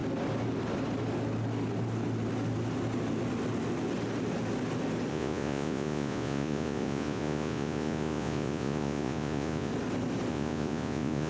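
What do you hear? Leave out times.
Churning wake water rushing behind a catamaran tour boat under way, with wind on the microphone and the steady drone of its twin turbocharged Detroit Diesel engines underneath.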